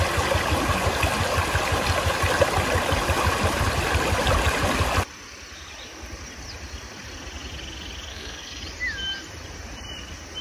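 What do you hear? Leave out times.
Shallow stream rushing and splashing steadily over rocks.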